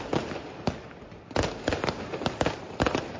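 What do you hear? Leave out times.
Many fireworks and firecrackers going off at once: a dense, continuous barrage of overlapping bangs and crackles.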